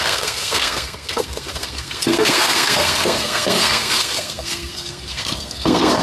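Ice and small crabs clattering and splashing in a steel basin of water as they are scooped and rinsed with a plastic basket, with sharp clicks and knocks. Near the end a large steel basin is handled, with a louder ringing scrape.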